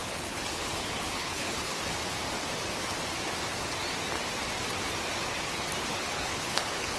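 Steady hiss of rain falling on a forest.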